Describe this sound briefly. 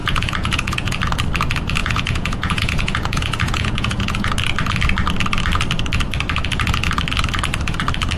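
Steady, continuous typing on an Obliterated75 mechanical keyboard with lubed Drop Holy Panda tactile switches in an FR4 plate and GMK Cafe ABS keycaps: a dense, unbroken stream of key clacks.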